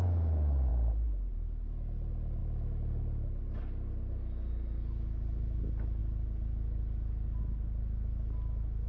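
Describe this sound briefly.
VW Golf 8 R's turbocharged 2.0-litre four-cylinder heard through its Akrapovic exhaust in Race mode.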